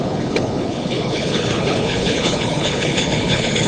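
A 16mm-scale narrow gauge model locomotive running on layout track, with a couple of sharp clicks in the first second, over the steady hubbub of a busy exhibition hall.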